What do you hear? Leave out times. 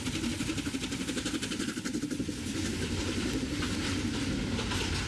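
Narrow-gauge steam train running, a fast, even rattle of beats over a steady low rumble.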